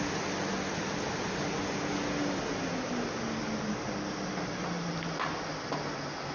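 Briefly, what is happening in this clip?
Perun MDS-170 electric multi-rip circular saw (two 45 kW motors) ripping a cant into boards at its top feed of 30 m/min.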